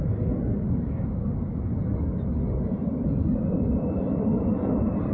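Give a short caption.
Military fighter jet flying overhead: a loud, steady jet-engine roar.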